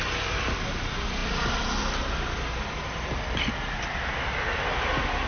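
Steady low rumble of background traffic, with a few faint metal clicks as a chain tensioner is set against the bicycle frame.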